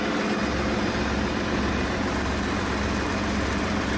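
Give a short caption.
Mercedes-Benz MBE926 inline-six diesel engine idling steadily on a test stand, with an even low firing pulse.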